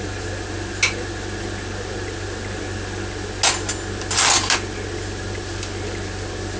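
Steady hiss of a glassworking bench torch with a low hum. A single click about a second in, the kind of clicking the uploader puts down to her kiln, then a louder quick run of sharp metallic clinks a little past the middle.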